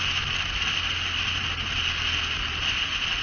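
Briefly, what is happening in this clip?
Motorcycle engine running steadily while riding.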